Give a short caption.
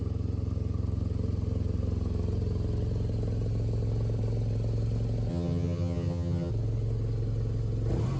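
BMW R nineT Urban G/S's 1170 cc air/oil-cooled boxer twin running steadily at idle.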